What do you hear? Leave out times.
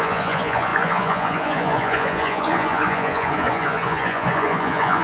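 Mountain stream running steadily over rocks and small cascades, a constant rushing and splashing of water.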